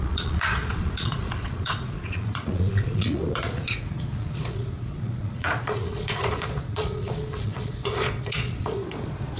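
Steel spoon clinking and scraping against a kadai while dry-roasting moong dal, with sharp clinks scattered throughout over a low steady hum.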